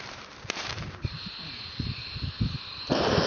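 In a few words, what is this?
ferro rod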